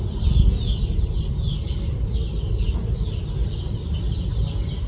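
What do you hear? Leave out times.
Outdoor rural ambience: many small bird chirps, a steady high-pitched buzz that breaks off a few times, and a low rumble underneath.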